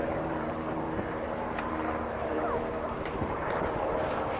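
Crowd of spectators chattering outdoors, with a steady low hum underneath and a few faint clicks.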